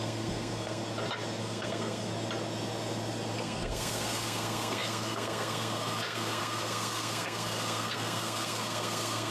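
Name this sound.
metalworking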